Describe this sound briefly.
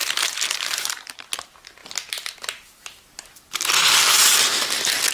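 Thin clear plastic bag crinkling as hands rummage in it and pull out small model car wheels. Soft rustles and small clicks come first.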